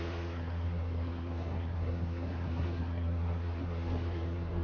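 Sightseeing boat under way: its engine running with a steady low drone, water rushing past the hull, and wind buffeting the microphone.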